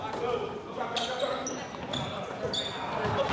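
Live basketball game sound in a gym: a ball bouncing on the hardwood floor and sneakers squeaking briefly several times. Voices of players and spectators carry the echo of a large hall.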